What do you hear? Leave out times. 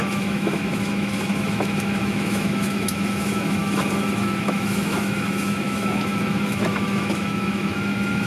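Steady cabin hum inside a parked airliner waiting to depart, with a strong low drone and a few faint clicks.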